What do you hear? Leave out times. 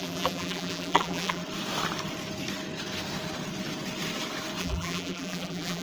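A hand in a plastic glove mixing raw chicken pieces into a flour-and-spice coating in a bowl: continuous wet squishing and crinkling, with many small clicks.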